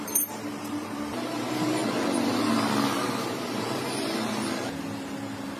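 Steady low machine hum, with a sharp click about half a second in and louder scraping and handling noise in the middle as plastic car tail-light lens pieces are worked by hand.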